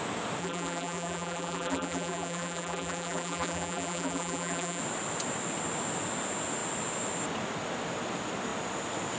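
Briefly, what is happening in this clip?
Steady rush of flowing river water, with an insect's continuous high-pitched trill over it.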